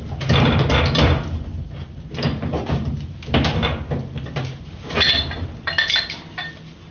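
Washing machine inlet hose coupling being worked loose with a hand tool: a series of short scraping and grating noises, about six, as the threaded fitting is gripped and turned.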